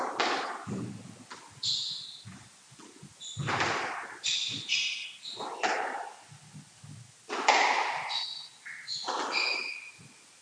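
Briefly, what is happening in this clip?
Squash rally.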